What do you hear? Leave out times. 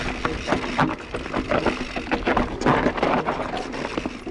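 Mountain bike rolling down a dirt singletrack: tyres crunching over dirt and loose rocks.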